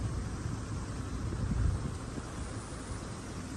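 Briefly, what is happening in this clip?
A car driving along a road: a steady low rumble of tyres and engine, heard from the moving vehicle.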